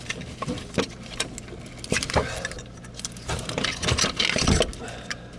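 Plastic transmission wiring-harness connectors being unplugged and the harness handled by gloved hands: irregular clicks, rattles and rustling, with a denser run of clicks and knocks about three and a half to four and a half seconds in.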